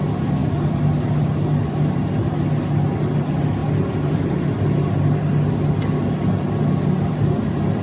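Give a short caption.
Carpet-washing machinery running steadily, a loud, even low hum with a whirring noise over it.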